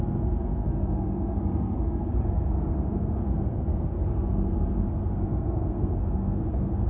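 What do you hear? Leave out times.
Car cruising at a steady highway speed, heard from inside the cabin: a constant engine hum over low tyre and road rumble, with no change in pitch.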